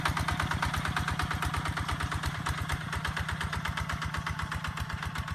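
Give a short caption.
Two-wheel walking tractor's single-cylinder diesel engine chugging steadily as it pulls a plough through a rice paddy.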